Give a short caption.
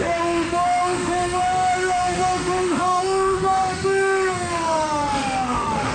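Trail dirt-bike engines running at high revs as the bikes race round a dirt track.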